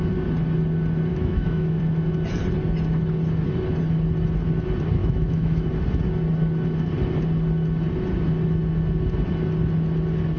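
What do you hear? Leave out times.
Steady cabin noise inside a Boeing 737-800 on final approach: the rush of airflow and the drone of its CFM56-7B jet engines.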